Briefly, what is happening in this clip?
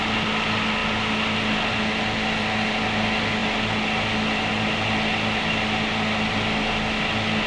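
Steady hum and hiss with no other events: the background noise of an old 1950 film soundtrack between passages of narration.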